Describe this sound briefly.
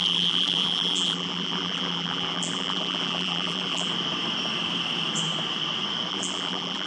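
Steady high chorus of night insects, crickets by the sound.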